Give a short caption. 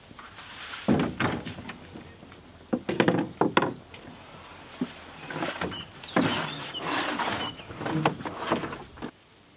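Gear being loaded into a wooden cedar-strip canoe: irregular knocks, bumps and scraping as a plastic barrel goes into the hull.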